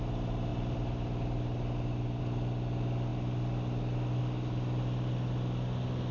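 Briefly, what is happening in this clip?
Cessna 182S's six-cylinder Lycoming IO-540 engine and propeller, heard inside the cockpit.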